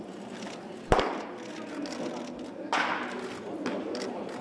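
A single loud pop about a second in, a pitched baseball smacking into a catcher's mitt, with a softer knock a couple of seconds later.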